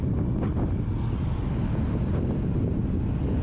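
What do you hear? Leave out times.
Strong wind buffeting the microphone, a steady low rumble.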